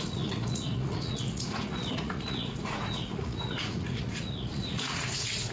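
A bird chirping over and over, short falling chirps about twice a second. About four and a half seconds in there is a brief splash of water as water is poured from a dipper over the scooter.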